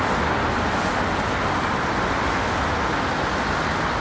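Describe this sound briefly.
ICE T electric multiple unit rolling slowly away through the station.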